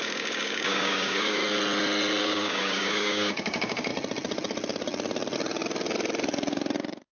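Small electric motors and gears of miniature model tractors whirring with a steady whine, changing to a fast, even rattle about three and a half seconds in. The sound cuts off abruptly a little after seven seconds, and a fainter whir follows.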